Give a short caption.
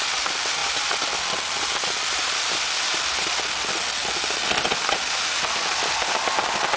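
Fireworks crackling in a dense, continuous stream of rapid pops and sizzles.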